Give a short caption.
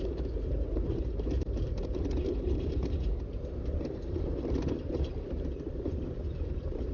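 Vehicle driving a rough gravel dirt trail, heard from inside the cabin: a steady low rumble of engine and tyres on gravel, with frequent clicks and rattles as it bounces over the surface.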